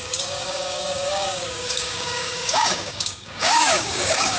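Motors and propellers of a home-built FPV quadcopter whining steadily, then rising and falling in pitch twice as the throttle is blipped.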